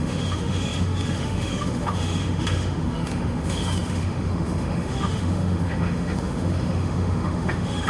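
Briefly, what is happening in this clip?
Mallards feeding close by, giving runs of short, soft quacks, over a steady low hum.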